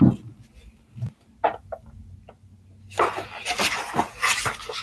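A hardcover picture book being handled. A soft thump comes first, then a few faint ticks, and about three seconds in a couple of seconds of paper rustling as its pages are turned.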